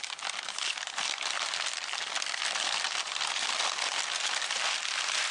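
Shiny Christmas wrapping paper being torn and crumpled as a present is unwrapped: a continuous dense crinkling crackle.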